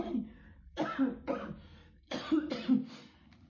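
A man coughing into a tissue held over his nose and mouth, in about five separate bursts.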